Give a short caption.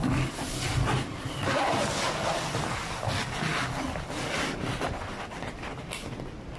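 Rustling and crinkling of a large rolled diamond-painting canvas and its protective paper sheet being unrolled and smoothed flat by hand, in irregular bursts with a few small clicks.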